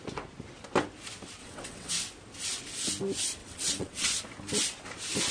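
Grain swishing against a woven bamboo winnowing basket in a rhythmic run of strokes, about two a second, starting about one and a half seconds in. A single sharp knock comes shortly before.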